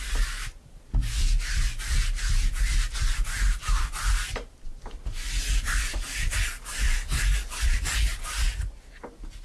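A hand-held roller rubbed back and forth across a tabletop in quick repeated strokes, in three runs with short pauses between them.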